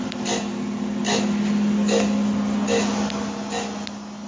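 Acra ASG-1020HS hydraulic surface grinder running: a steady hum with short bursts of grinding hiss about once a second, five in all, as the reciprocating table carries the work back and forth under the wheel.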